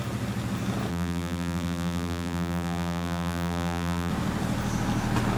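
Domestic cat purring: a steady low rumble with a fast, even pulse.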